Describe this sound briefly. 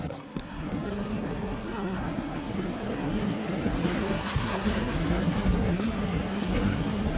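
Small lake waves washing onto a sandy beach, with wind gusting on the microphone.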